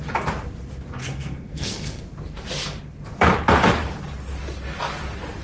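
Laptop being moved and set down on a desk, with two sharp knocks about three seconds in, among softer rustling and handling sounds.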